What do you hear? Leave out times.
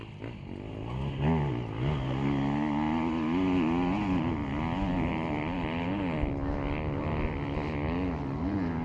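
Enduro motorcycle engines revving hard as riders pass on a dirt special test, the pitch climbing and dropping again and again as they accelerate and shift.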